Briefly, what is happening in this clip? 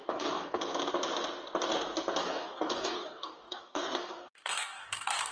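Glass marbles rolling down a carved wooden wave track, a continuous clattering rattle full of clicks as they roll and knock against one another, running into a plastic toy truck's bin of marbles.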